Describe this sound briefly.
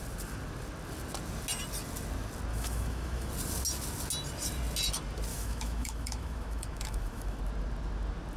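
Scattered clinks and taps of crepe-making utensils, a wooden batter spreader and a metal spatula, against a crepe griddle and a glass jar of chocolate spread.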